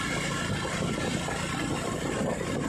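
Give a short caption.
Vehicle engine running at a steady pitch with road and wind noise while driving along a road.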